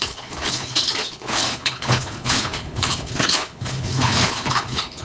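Hands rummaging in a wicker basket, things rustling and clattering as they are pulled out and dropped on the floor to empty it.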